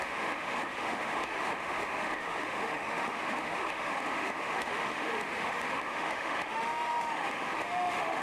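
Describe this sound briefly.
Theatre audience applauding steadily during a curtain call.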